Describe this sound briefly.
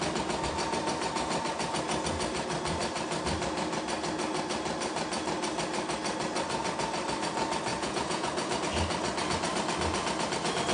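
CNY E960 computerized embroidery machine stitching, its needle clattering in a fast, even rhythm.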